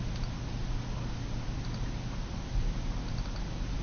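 A few faint computer mouse clicks, with a cluster of them near the end, over a steady low hum and hiss from the microphone.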